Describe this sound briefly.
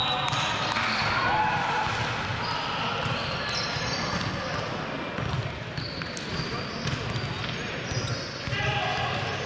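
Basketball game sounds in a large gym: a ball bouncing on the hardwood court with repeated short thuds, over a steady background of players' and onlookers' voices calling out.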